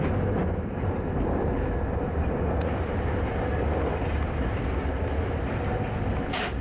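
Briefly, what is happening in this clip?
Toden Arakawa Line streetcar running, heard from inside the driver's cab.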